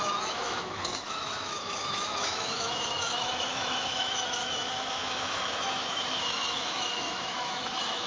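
Battery-powered children's ride-on toy vehicle driving, its electric motor and gearbox giving a steady high whine.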